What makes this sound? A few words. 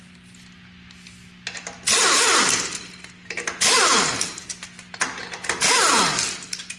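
impact wrench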